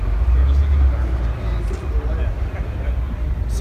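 Outdoor background: a steady low rumble, a little stronger about half a second to a second in, with faint voices of people talking in the background.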